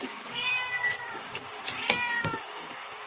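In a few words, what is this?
cat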